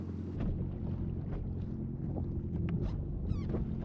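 Wind buffeting the microphone over steady water noise on a drifting jet ski at sea, with a few faint clicks.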